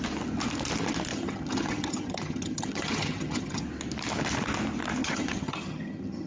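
Irregular crinkling and rustling while gram flour (besan) is tipped into a steel bowl of grated bottle gourd. It quietens in the last second or so.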